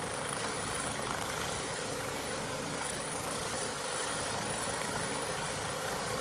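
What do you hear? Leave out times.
Rescue helicopter hovering close by: a loud, steady rotor and engine noise.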